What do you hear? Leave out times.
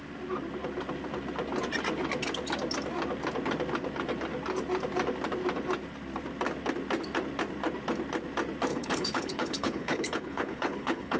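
Komatsu PC40MR-2 mini excavator's diesel engine running under hydraulic load, with a fast mechanical rattle, as the machine slews and pushes its boom down to lift its tracks.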